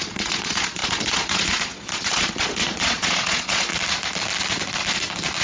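Fireworks crackling: a dense, unbroken run of rapid, irregular pops and crackles.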